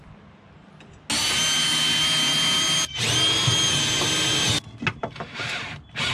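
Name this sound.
cordless drill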